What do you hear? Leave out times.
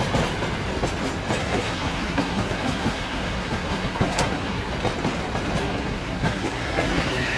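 Train passing at moderate speed.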